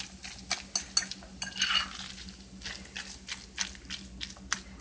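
A fork stirring and mashing a thick salmon croquette mixture in a glass bowl, with irregular clicks and scrapes of the fork against the glass.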